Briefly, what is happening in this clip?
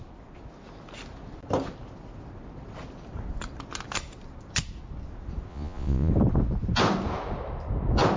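Gunshots fired singly at irregular intervals, about a dozen loud ones with long echoing tails, and quieter clicks and knocks between them.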